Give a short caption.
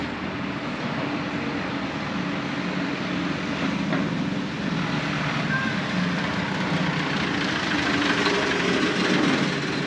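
Steady mechanical hum over city street noise.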